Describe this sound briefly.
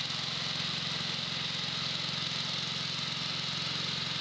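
Wheel Horse lawn tractor's 6 HP Tecumseh H-60 single-cylinder engine running steadily while driving a 32-inch snowthrower through shallow snow.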